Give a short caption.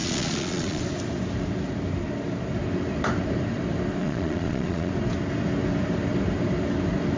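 Chicken, capsicum and sun-dried tomatoes sizzling in a hot aluminium pot as half-and-half cream is poured in.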